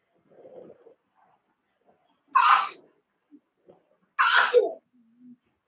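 A person sneezing twice, about two seconds apart.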